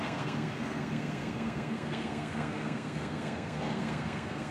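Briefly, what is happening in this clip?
Double-stack intermodal container train rolling past: a steady rumble and clatter of steel wheels on the rails as the loaded well cars go by.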